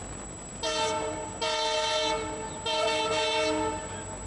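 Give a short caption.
Air horn of an approaching Indian Railways WDP4B diesel locomotive giving six blasts, each a chord of several tones.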